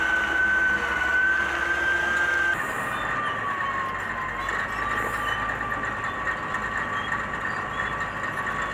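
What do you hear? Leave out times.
Caterpillar motor scraper's diesel engines running as it drives, a steady low drone with a high whine that wanders up and down in pitch.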